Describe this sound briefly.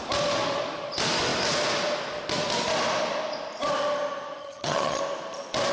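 Boxing gloves smacking into focus mitts during pad work.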